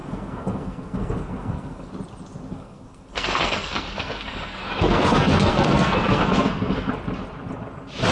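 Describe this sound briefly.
Thunder.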